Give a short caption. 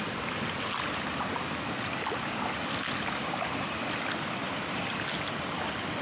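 Irregular splashes and sloshing of wading through shallow water, with scattered short clicks over a steady hiss.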